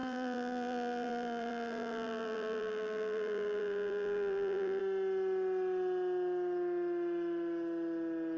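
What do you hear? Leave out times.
Elektror S3B electric motor siren sounding a test.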